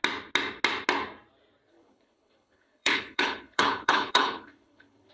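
Hammer blows on a wooden block driving a bearing into the end plate of an electric water pump motor. The blows come quickly, about three a second: five of them, a pause of about a second and a half, then six more, seating the bearing tightly in its housing.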